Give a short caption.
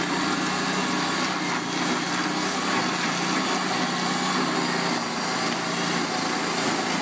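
Vermeer SC252 stump grinder running steadily under load, its carbide-toothed cutting wheel grinding conifer roots and soil into chips. The engine's steady drone sits under the noise of the wheel cutting.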